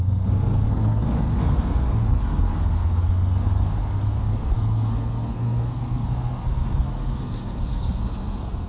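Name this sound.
engine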